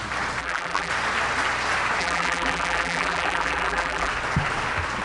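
Audience applauding steadily, starting at once and thinning out near the end.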